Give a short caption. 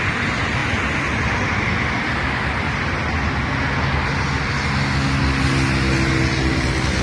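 Steady road traffic noise from passing cars.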